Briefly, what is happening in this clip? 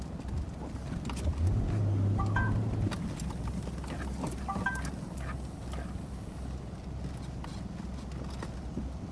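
A 5-ton truck's diesel engine running low and steady as the truck is manoeuvred round.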